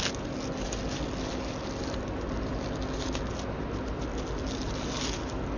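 Plastic wrapping and bubble wrap crinkling in short bursts as hands pull a small figurine out of its bag, over a steady background noise with a faint hum.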